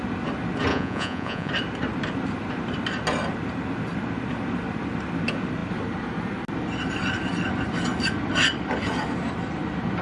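A steel spoon stirring spice powder into ghee in a small non-stick pan, with scattered taps and scrapes against the pan that come thickest between about six and a half and nine and a half seconds in, over a steady low rumble.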